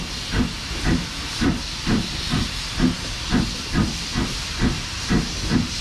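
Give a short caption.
0-6-0 saddle-tank steam locomotive pulling away with a train.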